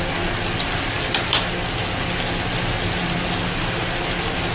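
Masala paste simmering in a kadhai over a gas flame: a steady hiss under a low, steady machine hum, with two short clicks about one and a half seconds in.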